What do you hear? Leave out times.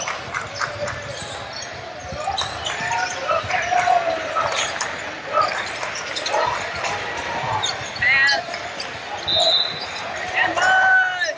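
Basketball bouncing on a hardwood gym floor during a game, with indistinct shouts of players and spectators in a large hall.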